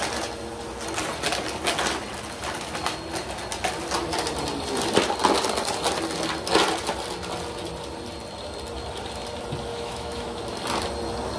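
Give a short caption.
Bissell bagless upright vacuum cleaner running over rug and carpet, with a steady motor whine under dense crackling and rattling as grit and debris are sucked up into its clear canister.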